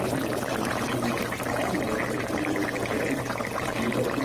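Thick brown stew gravy bubbling in a pot with chicken pieces, a steady run of small pops and crackles over a low hum.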